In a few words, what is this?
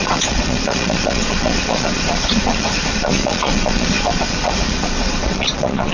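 chewing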